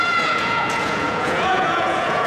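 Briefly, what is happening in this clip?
High-pitched shouts and calls from players and spectators during a youth ice hockey game, over the arena's steady hubbub.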